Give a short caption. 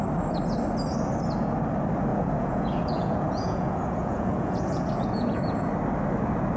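Small birds chirping in short, repeated bursts over a steady low background rumble.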